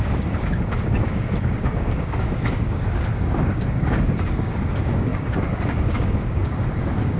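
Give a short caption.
Passenger coaches of a steam-hauled heritage train running along the line: a steady rumble, with the wheels clicking over rail joints.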